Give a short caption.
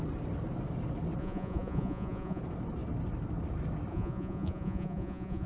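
Cabin road noise from a dashcam in a car driving at motorway speed: a steady rumble of tyres and engine.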